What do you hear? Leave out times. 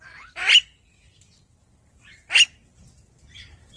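A flock of wattled starlings and other birds at a feeding dish, giving short scattered chirps and calls, with a few sharp clicks and bursts of rustling or fluttering.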